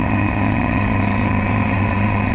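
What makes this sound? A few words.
motorboat engine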